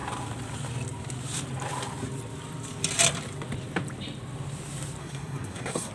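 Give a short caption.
Dry powdered clay poured into a tub of water and crumbled by hand, the water sloshing as it is worked.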